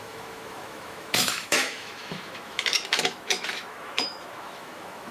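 FX Crown PCP air rifle fired through a Donny FL Tatsu moderator: a muted shot, then about half a second later a sharp knock as the pellet strikes the target. After that comes a run of short metallic clicks and knocks, the last with a brief high ring.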